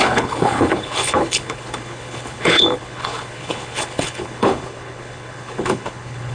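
Plastic printer housing being handled and taken off: scattered clicks and rustling, then a few sharp knocks, the loudest about three and about four and a half seconds in.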